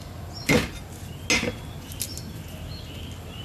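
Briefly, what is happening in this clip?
Raw pork pieces being washed by hand in a plastic basin of water, with splashing and dripping. Later come sharp knocks.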